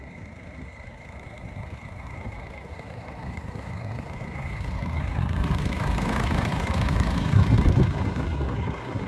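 Ford tractor's diesel engine running, growing steadily louder and loudest about seven and a half seconds in as it passes close by.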